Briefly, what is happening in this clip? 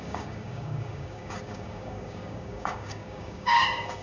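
Large kitchen knife cutting baked chicken breast into cubes on a wooden chopping board, the blade knocking sharply on the board a few times.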